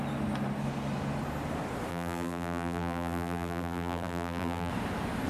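Rolls-Royce Cullinan's V12 engine running as the SUV drives off, a low steady note that fades into the hiss and rumble of surrounding city traffic after about two seconds.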